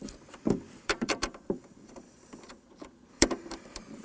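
Cable plugs clicking and knocking as they are pushed into the front-panel input connectors of an APx517B acoustic analyzer. A scatter of small clicks, with one sharper click about three and a half seconds in.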